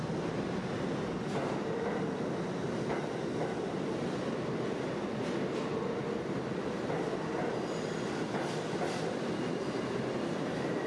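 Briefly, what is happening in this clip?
R68 subway train pulling out of the station.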